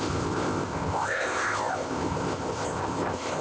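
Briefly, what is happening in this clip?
Outboard motor of a rigid inflatable boat running steadily at speed, with water rushing and splashing past the hull and wind buffeting the microphone. A few brief knocks come through.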